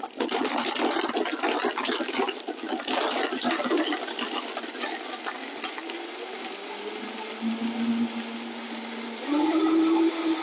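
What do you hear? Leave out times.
High-speed countertop blender crushing ice with grapes and spinach.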